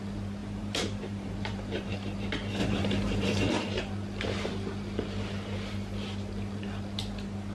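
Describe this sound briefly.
A folding knife cutting and scraping at the seals of a clear plastic camera box: scattered sharp clicks and scratches at irregular times.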